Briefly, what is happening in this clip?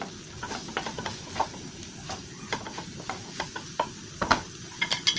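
A wooden spatula and wooden chopsticks clicking and scraping against a nonstick pan as udon noodles are tossed: many light, irregular taps over a faint steady sizzle.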